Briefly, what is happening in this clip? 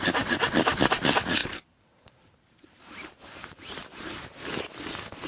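Wood being worked by hand in rasping, rubbing strokes.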